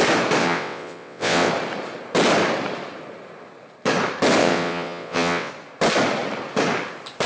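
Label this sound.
firework barrage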